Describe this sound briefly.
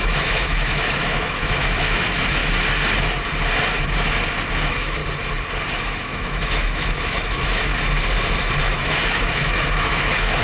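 Yamaha WR125's single-cylinder four-stroke engine running at road speed, mixed with wind and road noise on the camera.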